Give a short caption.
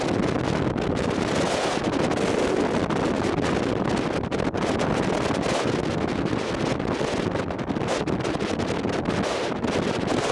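Wind rushing and buffeting over the microphone of a camera riding on a moving motorcycle: a steady, rough noise that covers any engine sound.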